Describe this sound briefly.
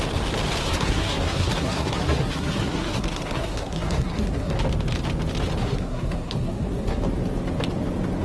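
Inside a car's cabin on a wet road: the engine drones steadily under a constant hiss of tyres on the wet surface and wind noise.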